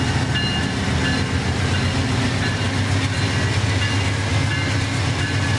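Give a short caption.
Amtrak GE P42DC diesel locomotives throttling up as the train pulls away.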